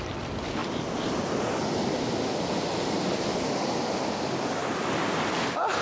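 Ocean surf breaking and washing over shallow sand, a steady rushing with some wind on the microphone. A short, loud cry cuts in near the end.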